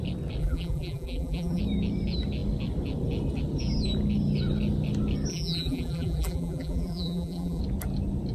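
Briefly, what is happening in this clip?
Birds calling.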